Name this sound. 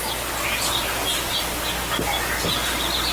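chirping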